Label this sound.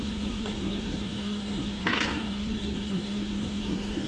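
hot air gun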